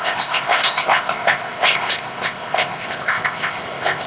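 Close-miked eating sounds of tuna kimchi fried rice: a quick, irregular run of short wet chewing clicks and lip smacks, with a metal spoon scraping and scooping rice in the pan near the end.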